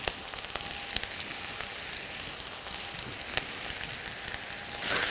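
Cabbage, carrots and onions frying in bacon fat in a skillet: a faint, steady sizzle with scattered small pops and crackles. Just before the end a spatula starts stirring through the pan, louder.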